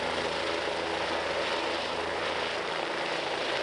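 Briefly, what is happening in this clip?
Arizona Department of Public Safety rescue helicopter hovering close by with one skid on the rock, its rotor and turbine engine running loudly and steadily.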